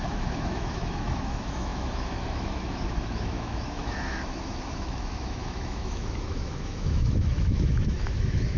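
Motorcycle riding away through a flooded street, its engine running and its wheels splashing through the water, fading as it goes, over a steady hiss of water. A louder low rumble comes in near the end.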